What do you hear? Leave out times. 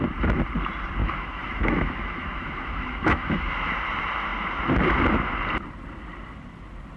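Water splashing and rushing around a Pyranha Fusion surf kayak and its paddle, with many sharp knocks and splashes of paddle strokes.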